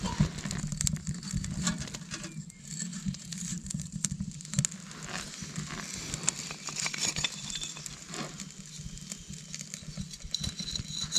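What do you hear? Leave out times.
Kindling fire crackling in a small steel wood-burning stove, with many irregular small sharp cracks as the flames take hold.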